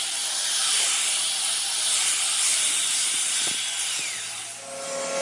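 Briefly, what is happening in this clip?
Handheld electric belt sander running over a hardwood door frame, a steady abrasive hiss with a faint motor whine.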